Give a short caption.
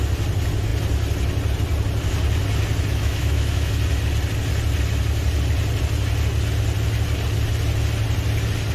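Steady low in-cab drone of an International semi truck's MaxxForce 13 diesel engine cruising at highway speed.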